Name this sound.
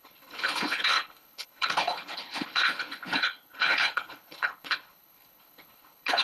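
kitchen utensils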